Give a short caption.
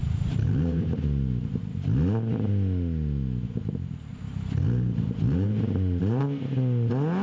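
2006 Mini Cooper's four-cylinder engine being revved through catless Megan Racing headers and cat-back exhaust.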